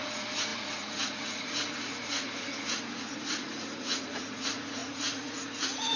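Scythe blade swishing through long grass in regular strokes, about two a second, sped up, over a steady low hum. Near the end come short high calls that are sped-up cattle moos, sounding like geese.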